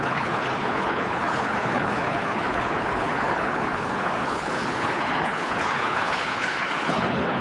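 Steady, even noise of ice hockey play in an indoor rink, with skates on the ice and no clear single event standing out.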